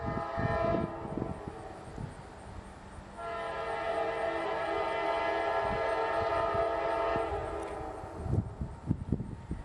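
Air horn of an approaching CSX freight train led by a GE CW44AC locomotive, sounding a multi-note chord: a blast at the start trailing off, then one long steady blast from about three and a half to eight seconds in. Gusts of wind rumble on the microphone underneath, loudest near the end.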